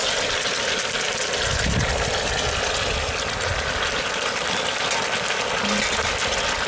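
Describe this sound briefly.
Pigeon pieces sizzling in curry gravy in a cooking pot while a ladle stirs them.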